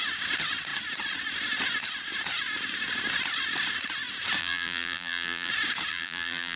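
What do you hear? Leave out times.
Motorized toy trains running: a high whirring of small electric motors and gears, with many quick irregular clicks of wheels and couplings on plastic track.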